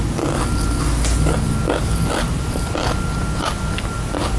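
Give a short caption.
Someone biting into a raw cucumber spear and chewing it.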